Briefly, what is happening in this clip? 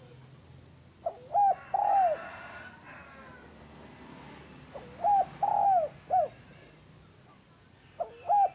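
Spotted dove (tekukur, derkuku) cooing.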